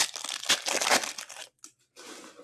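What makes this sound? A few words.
trading cards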